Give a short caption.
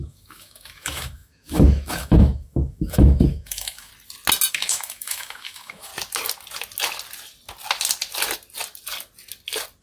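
Clear slime mixed with crushed eyeshadow being squeezed, stretched and folded by hand: a continuous run of sticky crackles, pops and squelches, with a few heavier squishes.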